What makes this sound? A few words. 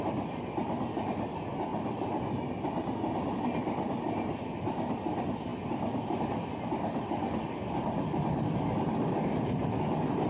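diesel train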